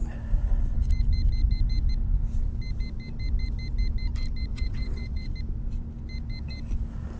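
Metal detector beeping on a buried target in rapid, evenly pulsed high beeps, about six a second, in three runs with short breaks, over a steady low rumble.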